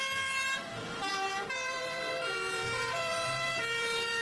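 German-style two-tone fire engine sirens ("tatütata") from a convoy of fire engines. Each siren steps back and forth between two notes about every half second, and more than one siren sounds at once, so their notes overlap.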